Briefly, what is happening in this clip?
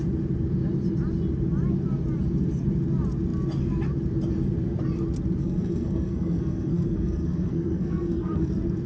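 Cabin noise of a Boeing 747-8 taxiing on the ground, its GE GEnx engines at low thrust giving a steady low drone with a hum in it, heard from inside the cabin over the wing. A few faint clicks sound through it.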